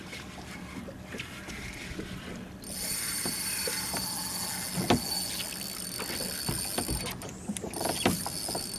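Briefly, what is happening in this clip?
Small fishing boat's motor running with a steady hum under wind and water noise, with a few sharp knocks here and there.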